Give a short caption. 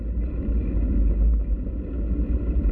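Steady rumble of wind on the microphone of a bike-mounted camera, with bicycle tyres rolling over a packed dirt track, as the bike is ridden at a constant pace.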